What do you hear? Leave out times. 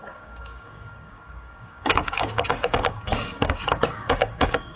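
Fast typing on a computer keyboard.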